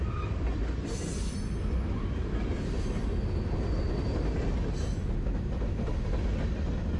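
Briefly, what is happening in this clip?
Freight cars of a long mixed freight train rolling past close by: a steady rumble and clatter of steel wheels on the rails.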